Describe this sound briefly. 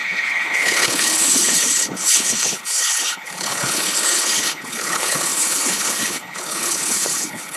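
A long-handled gouge cutting into a large log spinning on a wood lathe: a continuous rough, scraping hiss as shavings tear off. The noise dips briefly and irregularly as the cut comes and goes.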